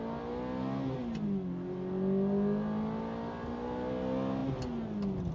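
Ferrari F430's naturally aspirated V8 engine and exhaust under hard acceleration through the manual gearbox. The note rises, drops at an upshift about a second in, climbs again for several seconds, then drops at a second upshift near the end and settles.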